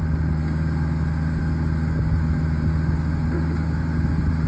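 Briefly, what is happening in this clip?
Hanix H55DR mini excavator's diesel engine running steadily while the boom and bucket are worked, with a few short knocks.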